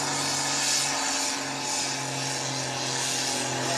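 John Deere 7710's six-cylinder turbo diesel running flat out under full load, pulling a tractor-pulling sled. The engine note drops slightly about a second in as the sled's load builds.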